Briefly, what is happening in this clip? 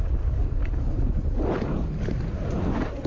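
Wind buffeting a fast-moving camera's microphone, a heavy low rumble, with scattered sharp clicks and knocks.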